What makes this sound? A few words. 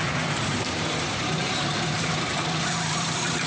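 vehicle engine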